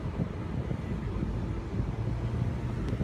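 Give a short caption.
Car interior noise while driving at low speed: steady engine hum and tyre noise.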